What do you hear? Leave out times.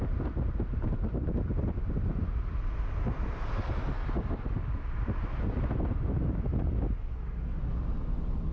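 Steady road and engine noise of a moving car, heard from inside the cabin.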